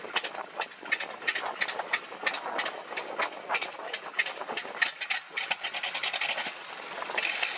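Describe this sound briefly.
Vintage aircraft piston engine starting.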